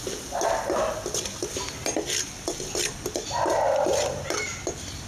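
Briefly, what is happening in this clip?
Perforated steel skimmer stirring spices in hot oil in a metal kadai: irregular sharp clicks and taps of metal on metal.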